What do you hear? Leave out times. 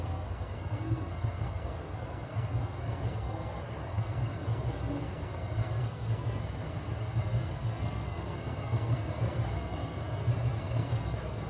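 Covered hopper wagons of a freight train rolling across a rail bridge.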